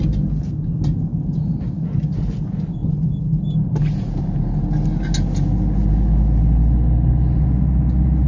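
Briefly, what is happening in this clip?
Car engine and tyre noise heard from inside the cabin while driving slowly in a low gear: a steady low rumble whose engine note rises and dips a few times as the speed changes.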